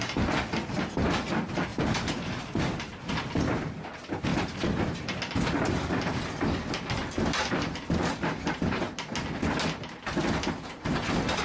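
Irregular footsteps and knocks on old wooden floorboards, several a second, with bumps and rustles. Near the end the sound turns thinner and quieter.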